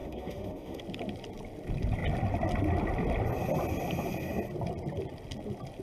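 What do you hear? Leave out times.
Underwater sound through a GoPro housing.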